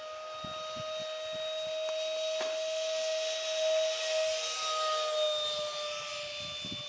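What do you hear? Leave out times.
Ducted fan of a scratch-built F-18 model jet whining steadily in flight.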